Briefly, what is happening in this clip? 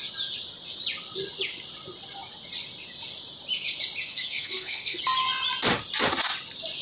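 Many birds chirping together in the trees, a dense high chorus, with a few sharp clicks now and then.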